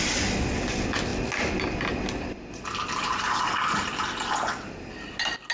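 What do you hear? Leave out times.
Kitchen clatter of dishes and utensils: a few separate knocks and scrapes.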